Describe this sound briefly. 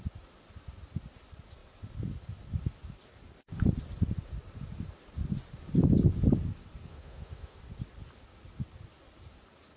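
A steady, high-pitched insect chorus with uneven low rustling and dull thumps beneath it.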